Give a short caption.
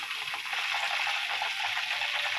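Flour-coated chicken pieces deep-frying in hot oil in a wok.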